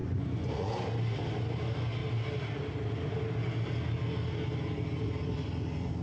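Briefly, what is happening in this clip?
A car engine running steadily.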